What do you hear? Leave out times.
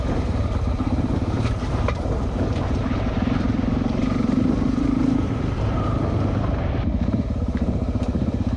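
Single-cylinder dual-sport motorcycle engine heard close up from on the bike, riding a rough dirt and rocky track with the throttle opening and closing.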